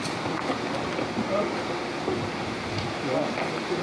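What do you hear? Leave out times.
Steady outdoor background hiss with a few faint, light knocks scattered through it and murmured voices.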